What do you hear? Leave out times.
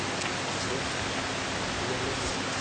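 Steady background hiss of room noise.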